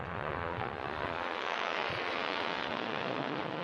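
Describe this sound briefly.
Jet noise from a formation of four F-111 jets flying past overhead on their twin turbofan engines.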